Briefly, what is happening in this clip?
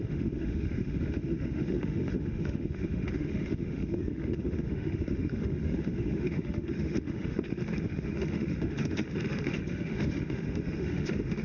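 Off-road vehicle engine running as it drives along a rough dirt track, with wind buffeting the microphone and scattered knocks from bumps in the trail.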